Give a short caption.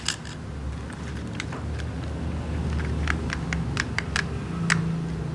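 Light plastic clicks and taps as a plastic toy garbage truck is handled and turned over in the hands, over a low steady hum.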